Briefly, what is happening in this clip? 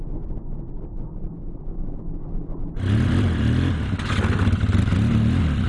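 Polaris Sportsman ATV engine revving up and down as it crawls over rocks, its pitch rising and falling repeatedly.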